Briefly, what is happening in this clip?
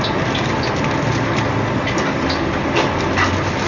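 Wok cooking at a street food stall.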